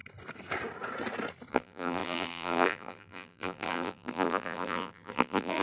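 Wet mud scraped and shoved by a hand-pushed plastic toy bulldozer onto a toy trailer bed, in irregular crunchy scraping bursts with a couple of sharp plastic clicks.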